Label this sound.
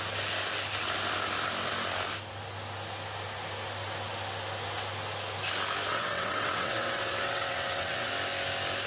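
reciprocating saw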